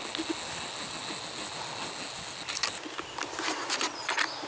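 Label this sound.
footsteps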